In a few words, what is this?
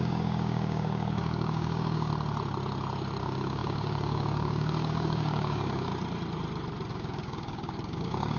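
tractor engine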